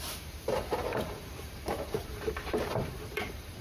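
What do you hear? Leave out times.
Soft knocks and light clicks of a plastic 4-litre engine oil jug being handled and tipped into the oil filler.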